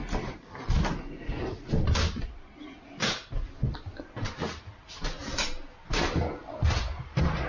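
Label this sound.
footsteps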